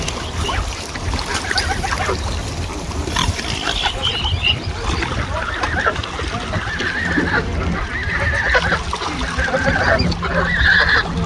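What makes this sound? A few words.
waterbirds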